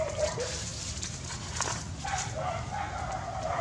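An animal's drawn-out whining calls at a steady pitch: one of about a second at the start, then a longer one from about halfway to the end, with a couple of sharp clicks in between.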